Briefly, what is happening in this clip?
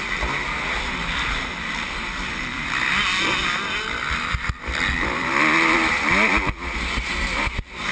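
Motocross bike engine racing on a dirt track, revving up and down as it shifts through the gears, heard from an on-board camera.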